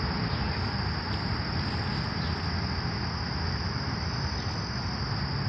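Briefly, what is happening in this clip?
Insects trilling steadily at a high pitch over a low background rumble.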